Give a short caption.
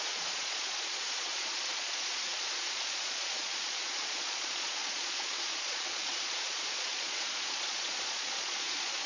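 Falling water from a rainforest waterfall, a steady, unbroken rush.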